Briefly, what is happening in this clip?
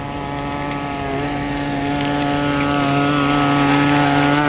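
Two-stage snowblower's gas engine running steadily.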